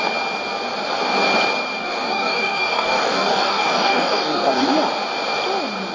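Weak shortwave AM broadcast of Voice of Nigeria's Swahili service on 11770 kHz, played through a Sony ICF-2001D receiver. A faint voice is buried under heavy hiss and static, with a steady high whistle over it.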